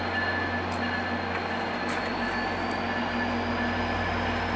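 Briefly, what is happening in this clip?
Two EMD F40PH diesel locomotives running steadily as they haul a long passenger train slowly out, with a thin high squeal that dips and rises in pitch and a few sharp clicks.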